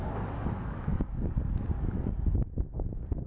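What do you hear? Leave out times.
Wind buffeting the camera microphone in loud, uneven gusts.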